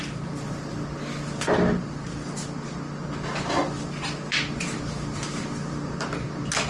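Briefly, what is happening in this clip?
Scattered short clicks and knocks, about half a dozen.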